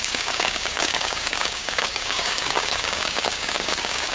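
Rain falling on a tarp overhead: a steady hiss with many irregular, sharp drop hits.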